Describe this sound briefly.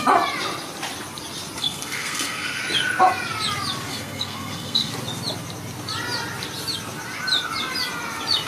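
Chickens clucking with chicks peeping, many short high chirps throughout and several longer arching calls. A few sharp knocks break in.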